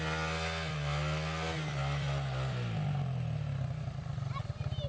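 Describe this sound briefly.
Three-wheeled ATV engine running as it is ridden through snow, its pitch rising and falling with the throttle.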